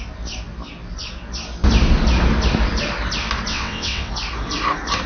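A bird calling over and over, each call a quick falling note, about three a second. A louder low background rush comes in about one and a half seconds in.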